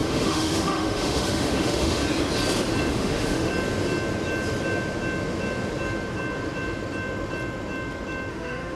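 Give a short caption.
Freight cars rolling slowly with a rumble and faint wheel squeal.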